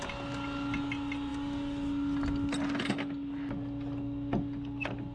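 Flatbed tow truck running with a steady pitched hum, over which come scattered metallic clicks and knocks as the steel winch cable and hardware are handled on the aluminium deck.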